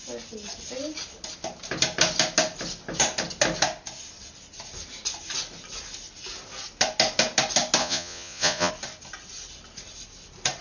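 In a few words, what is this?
cake pan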